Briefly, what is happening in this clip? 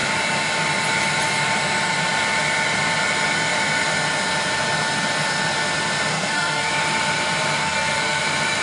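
Handheld heat gun running on its high (1200-watt) setting, blowing hot air over the glass face of a CRT picture tube. It is a steady rushing whir with a thin motor whine over it.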